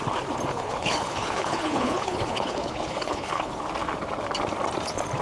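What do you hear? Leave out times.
Floodwater running and trickling, with a few light clicks.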